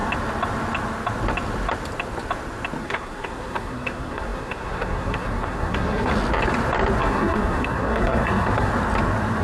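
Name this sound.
turn signal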